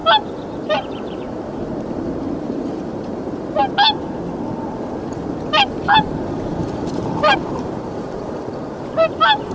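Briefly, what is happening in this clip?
Whooper swans calling.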